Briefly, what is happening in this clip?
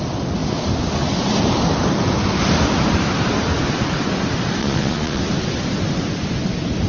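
Ocean surf breaking and washing up the sand.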